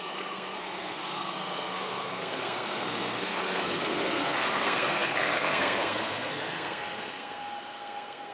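Wings Air ATR twin-turboprop airliner on landing approach with its gear down, flying low overhead. Its engines and propellers grow louder to a peak about four to six seconds in, then fade, with a high whine that drops in pitch as it passes.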